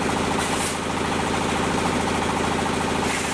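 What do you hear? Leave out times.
Diesel engine running steadily, driving the hydraulic pump of a concrete hollow block machine.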